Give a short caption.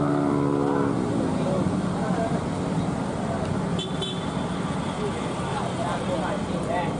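Mixed road traffic on a steep mountain hairpin: engines of cars, motorcycles and a light truck running under load up the grade.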